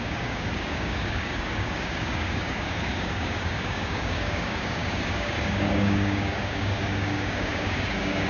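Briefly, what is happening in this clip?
A steady rushing background noise.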